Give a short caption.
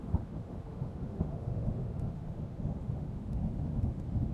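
Thunder.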